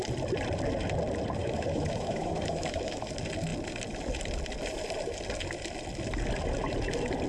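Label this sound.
scuba bubbles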